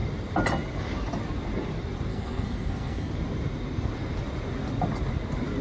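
Carriage of a steam-hauled heritage train running along the track, heard from an open window: a steady low rumble with wind on the microphone. A sharp click comes about half a second in, and a couple of fainter ones follow later.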